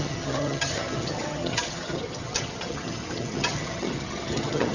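Hotteok (Korean sweet pancakes) sizzling as they fry in oil on a griddle, with sharp clicks about once a second.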